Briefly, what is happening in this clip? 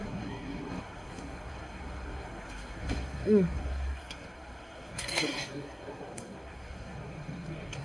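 A metal fork and spoon clink against a ceramic bowl as noodles are eaten, with occasional sharp clinks.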